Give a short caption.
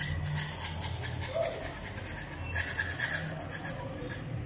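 Knife blade scraping a small carbon motor brush down to size, in a series of short, irregular strokes. The new brush is slightly too big for its holder in the centrifuge motor, so it is being shaved to fit.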